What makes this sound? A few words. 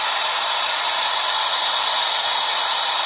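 static hiss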